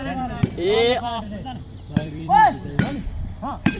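A plastic volleyball struck hard by hand four times during a rally, each hit a sharp smack, the last three under a second apart, with men shouting calls between the hits.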